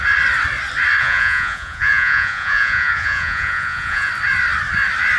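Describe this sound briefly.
Crows cawing over and over, many harsh caws overlapping into a steady chorus.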